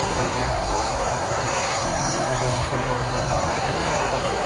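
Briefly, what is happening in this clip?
450-size electric RC helicopter in flight: a high whine from its motor and gears that wavers up and down in pitch as the headspeed changes, over the whirr of the rotor blades.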